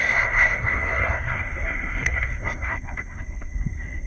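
A muffled, garbled voice coming over a two-way radio, too distorted to make out, fading toward the end, with one sharp click a little past two seconds in.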